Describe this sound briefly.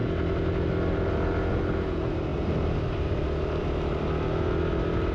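Motorcycle engine running at road speed, its note dipping and rising again a couple of times, over a steady hiss of tyres on a wet road and wind.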